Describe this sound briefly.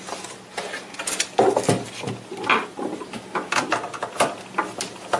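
Plastic speedometer cluster being taken apart by hand: scattered sharp clicks, taps and light rattles as bulb sockets are twisted out of its back and a screwdriver works its screws.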